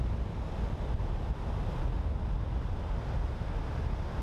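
Surf breaking and washing on a sandy beach, with wind buffeting the microphone: a steady, loud rushing noise heavy in the low rumble.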